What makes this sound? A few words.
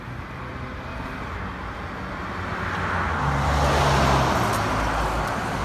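traffic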